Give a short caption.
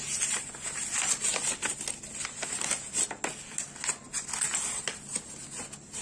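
A sheet of paper being folded and handled, rustling and crinkling in short, irregular crackles.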